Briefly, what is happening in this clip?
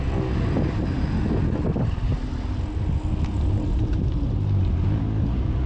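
Wind on the microphone and road rumble from riding a bicycle along a road.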